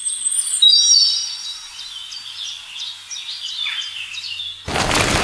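A songbird singing high, whistled phrases, loudest about a second in. Near the end the sound cuts abruptly to footsteps on a muddy woodland floor.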